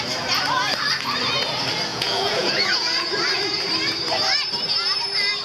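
Children playing, many young voices calling, chattering and squealing over one another without a break.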